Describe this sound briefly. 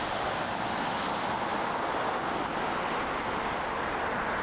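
Airbus A330-200 jet airliner on landing approach passing low overhead.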